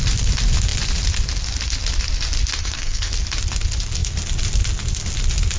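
Fire crackling: a steady low rumble of burning with frequent sharp pops and snaps.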